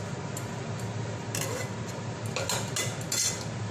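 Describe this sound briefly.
A flat spatula scrapes and stirs thick cooked cabbage curry in an aluminium kadai, knocking the pan's side in about five sharp clinks over a steady hiss. After a brief break the hiss goes on.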